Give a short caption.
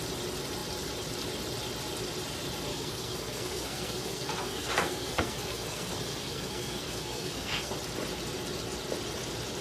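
Melted butter sizzling steadily in a hot skillet as pancake batter is poured in, over a faint steady hum.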